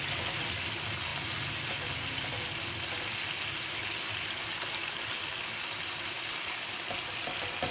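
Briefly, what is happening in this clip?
Sauce-glazed chicken pieces sizzling steadily in a frying pan.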